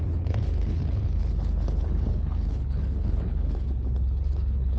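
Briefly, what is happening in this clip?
Off-road vehicle's engine running under way on a rough dirt trail, a steady drone whose pitch rises and falls with the throttle, with a few sharp knocks.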